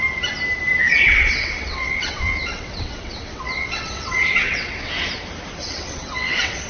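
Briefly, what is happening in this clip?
Songbirds singing and calling.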